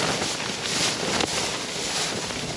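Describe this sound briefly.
Very strong wind gusting over a small mountain tent in a snowstorm: a dense rushing with rapid flapping and cracking of the tent fabric, and heavy wind buffeting on the microphone, easing a little now and then between gusts.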